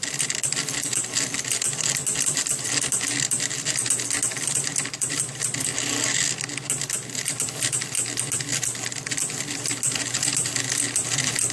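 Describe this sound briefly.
A homemade mini SCARA pen plotter's cheap 50-step-per-turn stepper motors drive its arm while it writes letters and numbers in marker, giving a constant rapid clicking and ticking over a steady low hum.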